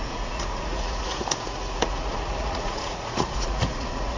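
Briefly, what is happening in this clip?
Jeep Rubicon crawling slowly off-road, its engine running low and steady, with a few sharp knocks and snaps as the tyres roll over rocks and logs.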